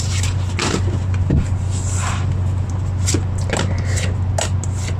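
Pokémon trading cards flipped through by hand, one after another: soft, irregular snaps and swishes as each card slides off the stack against the next.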